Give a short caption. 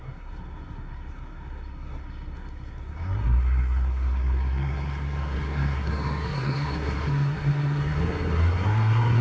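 Outboard motor on a small fishing boat.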